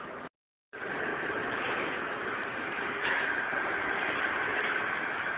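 Steady city street background noise with a faint steady high whine running through it, broken by a short dead dropout under half a second in where the recording cuts.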